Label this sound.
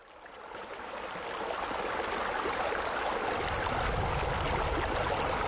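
water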